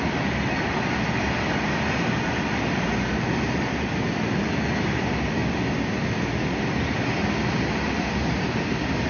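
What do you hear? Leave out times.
Freight train of BOBYN hopper wagons hauled by twin WAG-7 electric locomotives passing at speed: a loud, steady noise of steel wheels running on the rails.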